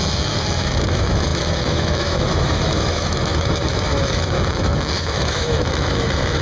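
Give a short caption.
Sport quad (ATV) engines running, heard under a steady, rough, crackling noise.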